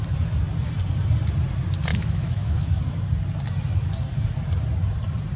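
Steady low outdoor rumble, with a few faint crackling clicks about one and a half seconds in and again later.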